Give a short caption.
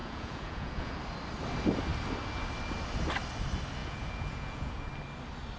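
City street noise: a steady low rumble.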